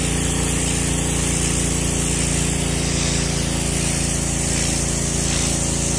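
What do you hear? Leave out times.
Wilks USA TX625 petrol pressure washer's 7 hp four-stroke engine running steadily while its turbo nozzle blasts water onto a concrete path.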